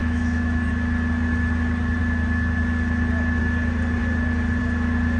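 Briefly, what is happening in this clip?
FDNY fire engine's diesel engine idling steadily: a constant low hum with a thin, steady high whine above it.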